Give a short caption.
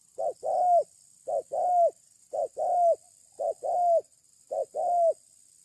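Spotted dove cooing: one short call.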